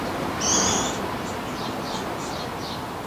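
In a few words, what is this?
goldfinch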